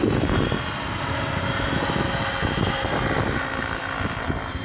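Electric Align T-Rex 700 Pro radio-controlled helicopter in flight, its spinning rotors and 12-cell electric motor giving a steady whir with a high whine, growing slightly fainter near the end as it flies away.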